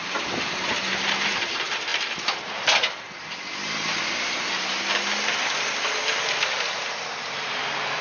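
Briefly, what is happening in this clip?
A snowplow truck's engine running under a steady broad rushing noise as its front plow blade pushes through deep snow.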